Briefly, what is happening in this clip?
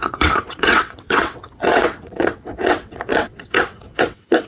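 Close-up chewing of wet chalk coated in clay paste.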